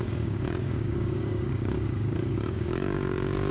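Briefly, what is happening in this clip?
Dirt bike engine running and being revved up and down over and over as the bike is worked along a rutted trail.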